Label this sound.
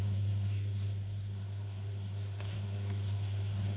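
aquarium pump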